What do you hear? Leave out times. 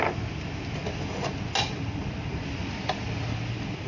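Thin titanium stove-base plates and a camping stove's metal legs clicking, clinking and scraping as they are handled and clipped together. The knocks and rubs come irregularly, in short clusters with pauses between.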